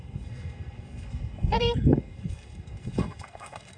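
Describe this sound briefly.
Low, uneven rumble of wind on the microphone of a phone filming outdoors, with faint sounds of dogs moving about.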